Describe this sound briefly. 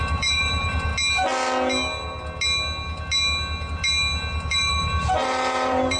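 Diesel freight locomotives sounding their horn for a grade crossing: two short blasts.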